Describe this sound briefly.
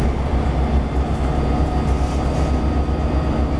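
MAN Lion's City 12C city bus (2024, NL 280) running on the road.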